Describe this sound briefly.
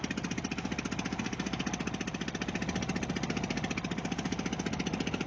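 Boat engine running steadily with a fast, even pulse.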